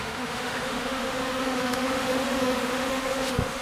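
Many honey bees buzzing close by, a steady hum that slowly swells, with a soft low bump near the end.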